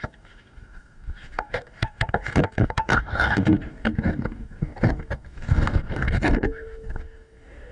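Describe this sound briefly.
Handling noise from a small action camera gripped and moved by hand.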